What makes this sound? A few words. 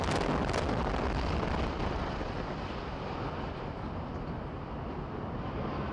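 building implosion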